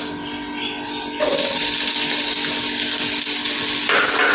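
Chopped onions hitting hot ghee in a kadhai start sizzling suddenly about a second in, and the frying hiss then holds steady. A couple of short knocks sound about three and a half seconds in.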